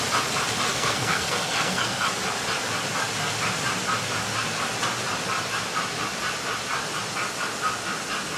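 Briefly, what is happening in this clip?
Model trains running round a multi-track model railway layout.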